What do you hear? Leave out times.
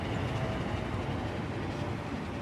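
New York & Lake Erie Railroad train with FPA diesel locomotives rolling along the track, wheels clattering over the rail joints. The noise eases gradually.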